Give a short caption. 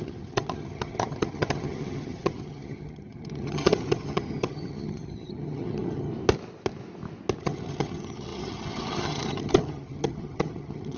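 A fireworks display: a steady run of sharp bangs and crackling from bursting shells, with several whistles that fall in pitch.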